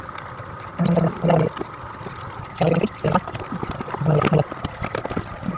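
Light plastic clicks and rattles from handling an electric fan's base as the cover plate is pressed down over its piano-key speed-switch buttons. A few short, low vocal sounds stand out above the clicks, the loudest events, about five of them between one and five seconds in.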